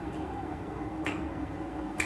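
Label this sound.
finger snapping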